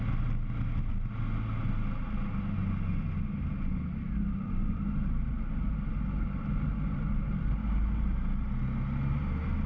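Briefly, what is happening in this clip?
Motorcycle engine running on the move, its note rising and falling repeatedly through the bends, with rushing wind over the on-bike microphone.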